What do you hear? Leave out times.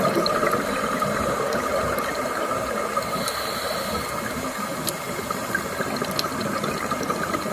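Scuba divers' regulator bubbles recorded underwater.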